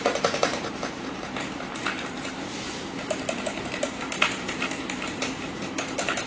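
Typing on a SkyLoong SK96 mechanical keyboard with Gateron switches: faint, quick runs of key clacks coming in several short bursts.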